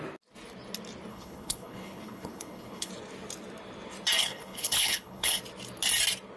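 A spoon clinking and scraping against a stainless-steel bowl: a few light taps, then about four louder scrapes in the second half.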